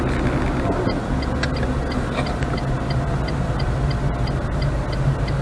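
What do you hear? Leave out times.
Car engine and road noise heard inside the cabin, with the engine note rising as the car pulls away from a near standstill.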